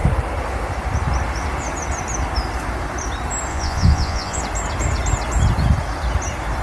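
Outdoor ambience with a small songbird singing two short runs of quick, high, repeated chirps, over a steady hiss and a few dull low thumps.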